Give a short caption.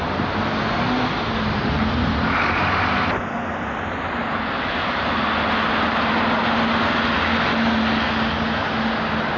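Diesel engines of single-deck buses running and driving past close by, with surrounding road traffic, in several short recordings joined by abrupt cuts.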